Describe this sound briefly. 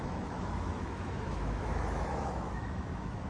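Urban road traffic.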